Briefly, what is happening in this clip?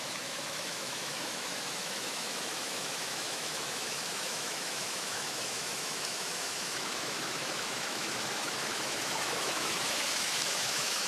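Rushing water of a millstream, pouring down the wooden flume that feeds a small water mill.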